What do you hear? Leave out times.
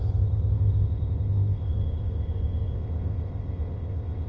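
Sounder bilevel commuter train cars rolling slowly past, a steady low rumble.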